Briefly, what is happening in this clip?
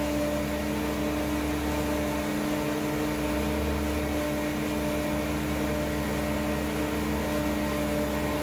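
A steady machine hum holding one constant pitch with its overtones, over a low rumble, with no change in speed or load.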